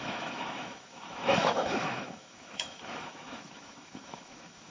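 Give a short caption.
Fishing tackle being handled in an aluminium jon boat: a handful of scattered sharp clicks and knocks over a low rustle.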